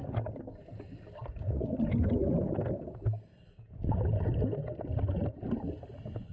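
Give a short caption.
A diver breathing underwater through a regulator.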